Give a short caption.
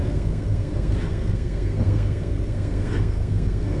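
Dishwasher running mid-cycle: a steady low hum from the pump motor under the wash of spraying water.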